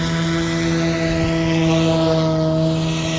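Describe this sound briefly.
SAB Goblin Fireball electric RC helicopter in flight, its rotor and motor giving a steady hum of several tones, with whooshes that sweep up and down in pitch as it moves and manoeuvres.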